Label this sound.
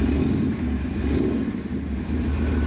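car engine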